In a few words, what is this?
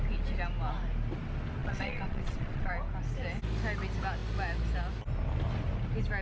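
bus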